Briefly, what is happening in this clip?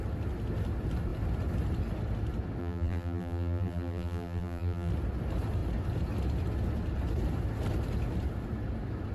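Route bus driving along, its engine and road noise a steady low rumble inside the passenger cabin.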